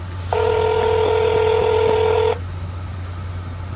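Telephone ringback tone heard through the phone's speaker: one steady ring about two seconds long, starting about half a second in. It is the sign that the called line is ringing and has not yet been answered.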